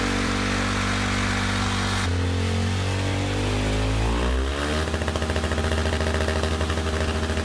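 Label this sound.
scooter exhaust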